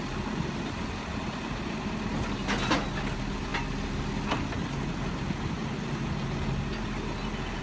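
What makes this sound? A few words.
garbage truck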